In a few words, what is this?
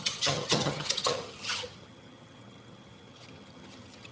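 walking robot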